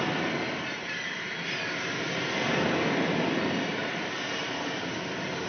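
A steady, loud noise without a clear pitch, played as part of the dance's soundtrack, beginning to fade near the end.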